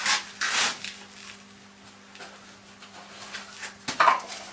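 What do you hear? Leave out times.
Irregular rubbing and scraping with light knocks and clatter, as of hard objects being handled and shifted about, over a steady low hum.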